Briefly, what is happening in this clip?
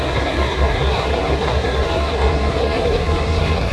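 EMD SD60E diesel locomotive's 16-cylinder two-stroke engine idling close by with a steady whine and low rumble.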